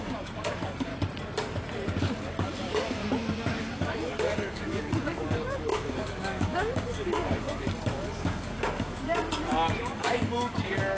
Alexanderplatz, Berlin, Germany - Construction works, a tour guide, a man playing percussions, trams.
A sunny day in September.
Tascam DR-05 and Soundman OKM1.
2 September, 14:00